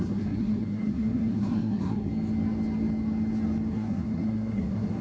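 Boeing 767-300 cabin noise in flight: a loud, steady jet engine and airflow drone with a constant low hum and a faint high whine.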